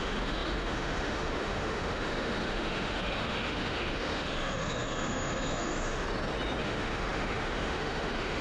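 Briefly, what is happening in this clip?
Steady outdoor hiss, with faint, high bird chirps now and then.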